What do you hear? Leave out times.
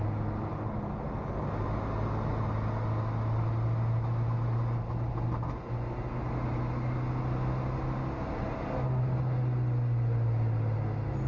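Dodge Neon race car's four-cylinder engine running hard under load, heard from inside the stripped cabin. Its pitch steps down and climbs again several times as gears are changed, over a steady rush of wind and tyre noise.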